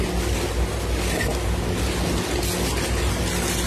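Steady background hiss with a low hum: room tone, with a faint tap about one and a half seconds in.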